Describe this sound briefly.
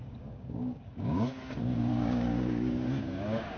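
Enduro dirt bikes revving.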